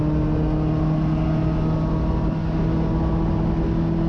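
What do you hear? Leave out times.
Race car engine heard on board under hard driving, its note climbing steadily as it pulls.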